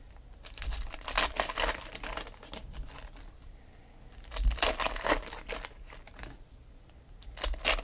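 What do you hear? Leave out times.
Foil wrappers of 2017 Panini Donruss Optic baseball card packs being torn open and crinkled by hand, in repeated bursts with short pauses between.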